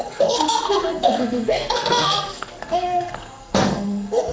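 Laughter in short bursts, a baby's laugh among it, with a sharp slap about three-quarters of the way through.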